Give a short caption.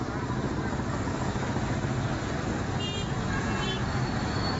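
Steady low rumble of street traffic with faint, indistinct voices.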